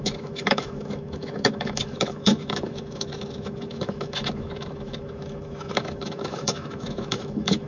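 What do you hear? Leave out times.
A knife cutting the bone out of a thick beef steak on a plastic cutting board: faint, scattered light clicks and scrapes, over a steady faint hum.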